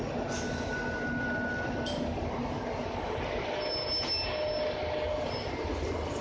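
Cabin noise of a moving RTS city bus: steady running and road noise with rattles, a few thin squealing tones that come and go, and a sharp click near the end.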